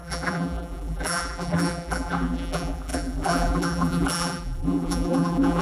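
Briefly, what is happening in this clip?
Irregular metal clanks, clicks and short rings from a small Craftsman bench vise being put back together and handled: the cast-iron movable jaw going back into the body and the handle being turned, its sliding bar clinking.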